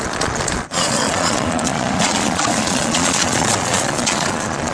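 Sneakers running on asphalt at the start. After a sudden break there is rustling with a few sharp knocks and clicks as a backpack is set down and opened, over a steady outdoor background hiss.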